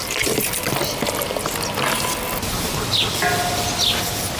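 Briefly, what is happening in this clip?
Hands pouring oil over a large raw cut of meat and rubbing oil and seasoning into it, with many short sharp handling clicks and taps.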